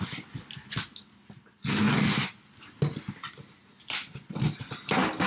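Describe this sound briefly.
Cardboard box being handled and opened: irregular rustles, scrapes and crackles of cardboard and packaging.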